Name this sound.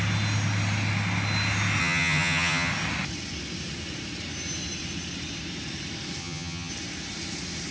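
airplane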